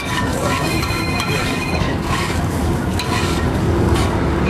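Metal utensils scraping and clinking on a large iron tawa griddle in repeated short strokes, over a steady frying sizzle.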